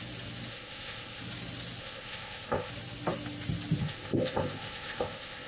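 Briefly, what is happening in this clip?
A kitchen knife chopping mushrooms on a wooden cutting board.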